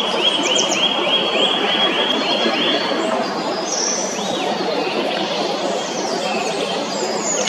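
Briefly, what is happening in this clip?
Birds calling and chirping over a steady background hiss of outdoor noise.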